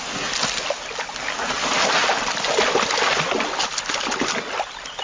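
Giant otters splashing into river water, an irregular patter of splashes and sloshing that grows louder about one and a half seconds in.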